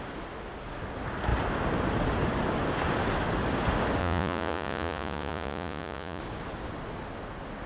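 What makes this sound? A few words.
surf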